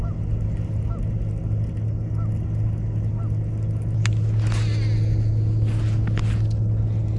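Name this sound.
goose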